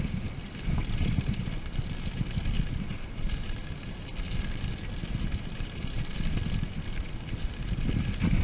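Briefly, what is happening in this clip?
Mountain bike rolling downhill on a rough road: a steady rumble of tyres and wind buffeting the microphone, with uneven bumps throughout.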